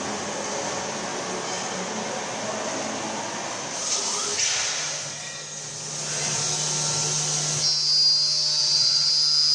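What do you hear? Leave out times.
Spindle of a GLASSMAN vertical CNC glass drilling and grinding machine running at high speed.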